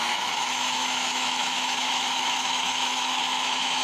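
Electric countertop blender motor running steadily at full speed with a steady hum, whirring oil and milk together into an eggless mayonnaise emulsion.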